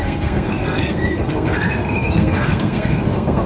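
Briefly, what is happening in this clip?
Singapore MRT C651 train running steadily, heard from inside the carriage: a continuous rumble of wheels on track with a faint steady whine.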